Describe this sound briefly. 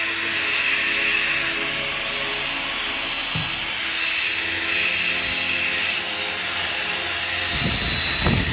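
Power drill running a foam polishing ball inside a chrome exhaust tip: a steady motor whine with the ball rubbing against the metal. It starts abruptly.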